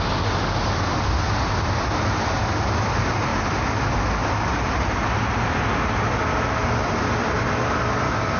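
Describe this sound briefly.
Steady wind buffeting the microphone, a constant low rumble and hiss, mixed with the drone of road traffic.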